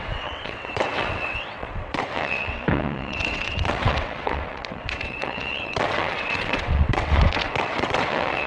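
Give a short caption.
Fireworks going off: repeated sharp bangs and cracks, some with a low rumble.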